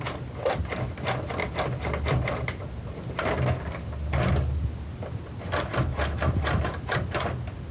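Rapid plastic clicks and rattles from a toy New Bright RC monster truck being handled, its body and roll bar pressed and shaken by hand, in three bursts of a second or two each.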